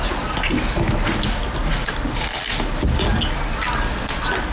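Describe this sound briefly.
Close-miked eating sounds of spicy sauce-coated meat: wet chewing, lip smacking and small mouth clicks.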